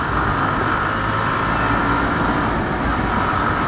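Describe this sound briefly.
Bajaj Pulsar motorcycle riding at speed: engine and heavy wind rush on the handlebar-mounted camera.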